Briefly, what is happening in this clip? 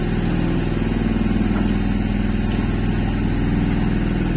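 A small engine running steadily at a constant speed, a low even drone.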